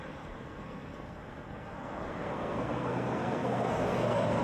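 A pickup truck driving past, its engine hum and tyre noise growing louder through the second half and loudest near the end.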